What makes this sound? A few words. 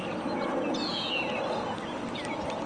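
bird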